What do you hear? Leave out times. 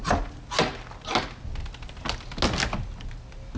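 Irregular knocks and thunks of gear being handled in a bus's open plumbing compartment, a coiled water hose among it, over a low steady rumble.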